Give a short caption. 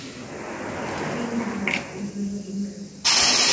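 Aerosol can of dye penetrant developer spraying onto a steel test piece in three bursts of hiss.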